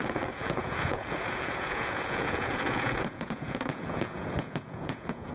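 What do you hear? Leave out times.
Fireworks display: a dense run of shell bursts and crackling bangs over a steady rushing hiss.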